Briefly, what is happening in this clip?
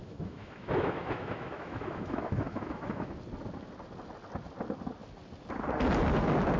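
Thunder rumbling repeatedly in a heavy thunderstorm, with rain falling throughout.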